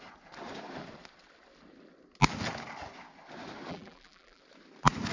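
Shotguns fired at incoming ducks: two loud blasts about two and a half seconds apart, each followed by a rolling echo that dies away over a second or so. It opens on the fading echo of a shot fired just before.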